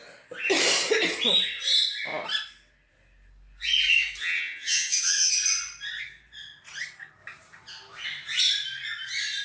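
Caged cockatiels and other small parrots calling: a loud squawk about half a second in, then bursts of high chirping and chattering calls.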